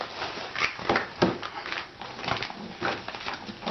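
Plastic poly mailer bag crinkling and rustling as it is pulled open and handled, with irregular crackles and a few sharper clicks.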